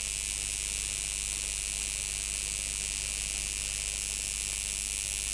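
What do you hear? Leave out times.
Steady faint hiss over a low hum, with a couple of tiny clicks: the background noise of the recording.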